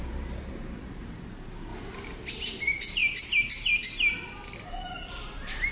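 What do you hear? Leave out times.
A bird calling.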